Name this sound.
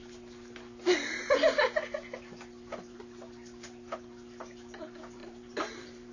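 laughter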